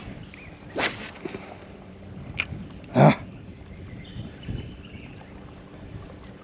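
Boat and fishing-tackle handling noises during lure casting: a few short knocks and a click, the loudest a brief noisy burst about two and a half seconds in, over a faint steady hum.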